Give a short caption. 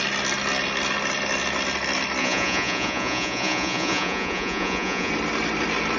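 Homemade electric boat motor running on its battery, the red propeller spinning in air with a steady whir and hum.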